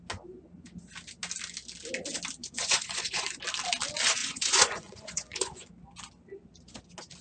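Foil wrapper of a trading-card pack being torn open and crinkled: the crackling builds about one and a half seconds in, is loudest in the middle, then thins to a few scattered crinkles.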